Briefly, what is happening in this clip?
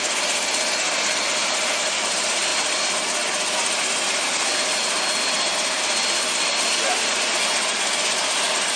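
A steady engine drone with hiss, unchanging throughout, like a vehicle idling.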